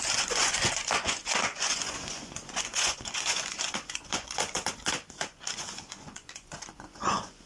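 Fingers tearing open a perforated cardboard door on a Maltesers chocolate advent calendar and crinkling the foil tray behind it: a run of small crackles and rips that thin out toward the end.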